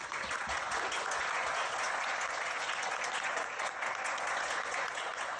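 Audience applause, breaking out suddenly and continuing as dense clapping with some single sharp claps standing out.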